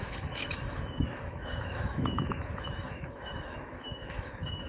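Scott Genius 920 mountain bike rolling along a dirt trail: a steady low rumble of tyres and wind on the helmet camera's microphone, with two sharp knocks from the bike over bumps about a second and two seconds in. A high, short chirping call repeats in the background.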